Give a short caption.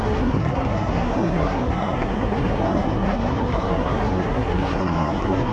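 Steady wind and road noise from a car driving at speed on a highway, with wind buffeting the microphone.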